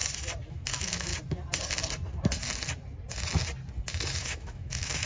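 Stick (shielded metal arc) welding on galvanized steel square tubing: the electrode's arc crackles and hisses in about half a dozen short bursts, each under a second, with brief breaks between them as the arc is struck and broken.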